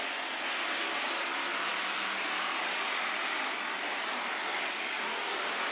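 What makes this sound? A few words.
race car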